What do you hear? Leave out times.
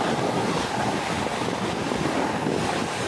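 Wind rushing over the microphone during a downhill ski run, with the steady hiss and scrape of skis sliding over packed, groomed snow.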